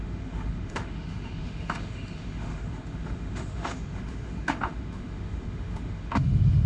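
Light, scattered knocks of a kitchen knife on a plastic cutting board as bell peppers and onion are cut, about one knock a second, over a steady low hum. About six seconds in, a louder low rumble sets in.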